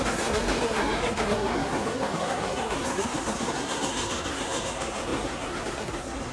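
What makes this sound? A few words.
steam train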